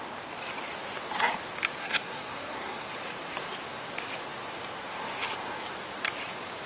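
1975 Topps cardboard baseball cards being leafed through one by one by hands in nitrile gloves: faint clicks and light rustles as each card slides off the stack, with a few sharper ticks scattered through, over a steady hiss.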